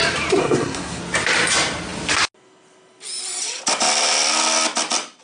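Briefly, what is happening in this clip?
Cordless drill driving a screw through a TV wall-mount bracket into a plywood block.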